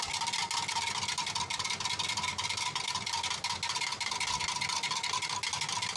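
A wire whisk beating a flour-and-water slurry in a glass jug: rapid, steady clicking of the wires against the glass with a light ringing tone. It stops just before the end.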